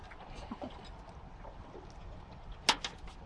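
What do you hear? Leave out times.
Small clicks and knocks of a fish being unhooked by hand in an aluminium dinghy.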